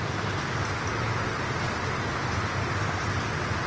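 Steady rain falling, heard as an even background hiss.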